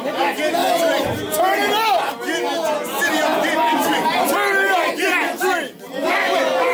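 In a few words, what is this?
crowd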